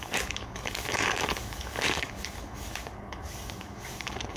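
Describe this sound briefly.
Clear plastic zip bag crinkling and crackling in the hands as the large foam squishy inside is held and pressed. It comes as irregular crackles.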